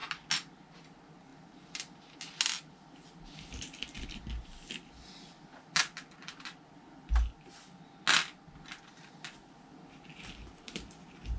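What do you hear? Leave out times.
LEGO plastic pieces clicking and clattering as they are picked from a pile and pressed together, in scattered sharp clicks at irregular intervals, with a few low knocks.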